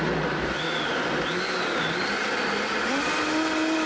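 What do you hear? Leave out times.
Countertop blender pureeing a red chile salsa.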